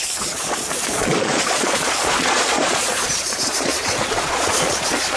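A dog splashing and thrashing through shallow creek water as it hunts for carp, with continuous churning splashes.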